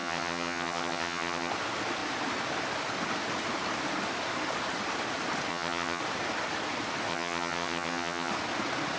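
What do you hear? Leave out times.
Small waterfall in a forest creek spilling over rocks: a steady, unbroken rush and splash of water.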